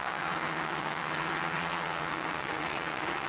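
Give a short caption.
Steady road traffic noise.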